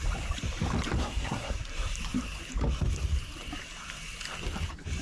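Open fishing boat on the sea: wind and water noise against the hull, with heavy low thumps about a second in and again around three seconds.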